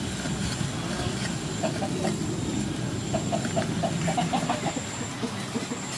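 A chicken clucking in a quick run of short notes, busiest and loudest in the second half. Underneath are soft strokes of a cleaver slicing raw beef on a wooden chopping board.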